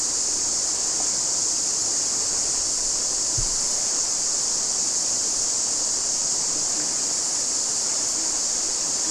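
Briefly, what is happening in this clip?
Fast-flowing mountain creek rushing over rocks, with a steady high-pitched chorus of cicadas over it.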